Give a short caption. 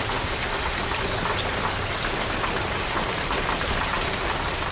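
Water falling in a steady patter.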